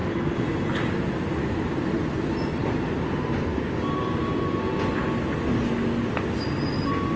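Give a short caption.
Passenger train coaches rolling slowly over curved track and turnouts: a steady rumble of steel wheels on rail, with short high-pitched wheel squeals coming and going and a few sharp clacks.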